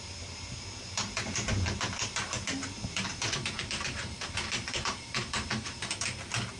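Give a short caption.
Typing on a computer keyboard.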